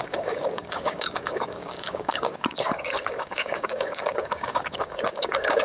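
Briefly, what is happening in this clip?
Close-miked crunching and chewing of pani puri: the crisp, hollow puri shells crack between the teeth in many sharp crunches in quick succession, mixed with wet chewing of the filling.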